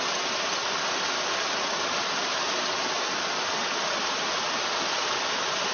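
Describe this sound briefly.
Kubota combine harvester running steadily as it cuts rice, heard from across the field under a steady rushing hiss.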